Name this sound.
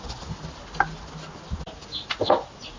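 wood knocking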